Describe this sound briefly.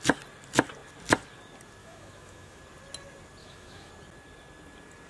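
Chef's knife chopping green onions on a wooden cutting board.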